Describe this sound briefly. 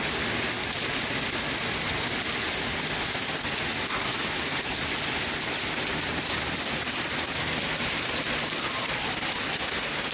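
Heavy rain pouring steadily.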